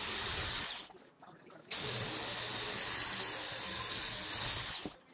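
Corded electric sheet-metal shear cutting 0.063-inch aluminum sheet, its motor giving a steady high whine. It stops about a second in, starts again a second later, and pauses briefly once more near the end.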